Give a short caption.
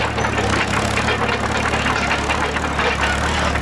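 Bristol 25 crawler dozer running steadily under load, with the rattle and clatter of its steel tracks as its angled blade pushes a pile of pine needles and soil along the track.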